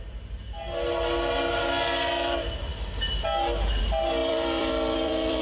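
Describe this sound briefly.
Diesel locomotive air horn sounding a long blast, a short blast and a final long blast.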